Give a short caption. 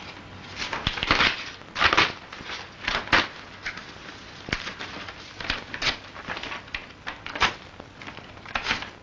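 Paper being torn and crumpled by hand in a run of short, irregular rips.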